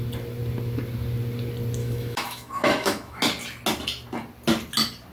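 A steady low hum that stops abruptly about two seconds in. Then come a series of sharp clinks and knocks as metal spoons and chopsticks strike bowls and a stainless pot during a meal.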